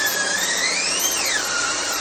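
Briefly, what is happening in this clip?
Cordless drill driving a cord reel, its motor whining and wavering up and down in pitch.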